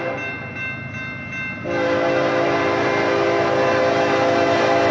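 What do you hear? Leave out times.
Multi-note air horn of BNSF ES44C4 locomotive 8221 sounding its grade-crossing warning.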